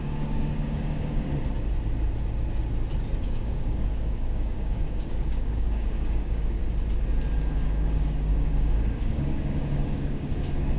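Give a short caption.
Volvo B9TL double-decker bus running, heard from the upper deck: a heavy rumble from its 9.4-litre six-cylinder diesel with a faint drivetrain whine that shifts in pitch, over constant rattling and knocking of the body and fittings on a bumpy road.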